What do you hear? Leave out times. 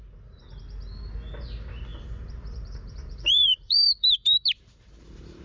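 Female oriental magpie-robin singing.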